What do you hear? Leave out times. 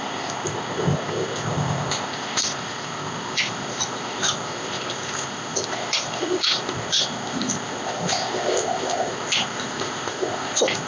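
Two people eating rice and curry by hand.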